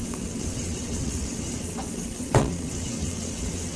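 Screwdriver working the breather off a Chevrolet engine's valve cover, with one sharp click about two and a half seconds in, over a steady background hum.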